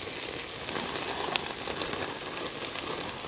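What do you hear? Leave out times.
Pork belly sizzling faintly on a charcoal grill, with light crackles and ticks as fat drips onto the hot coals and flares up.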